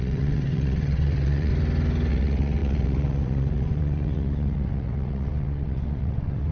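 Diesel engine of a parked semi truck idling steadily.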